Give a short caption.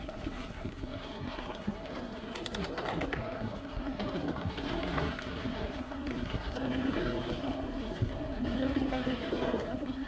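Mountain bike riding along a dirt singletrack: tyres rolling over the trail and the bike rattling over bumps, with a steady low hum under it.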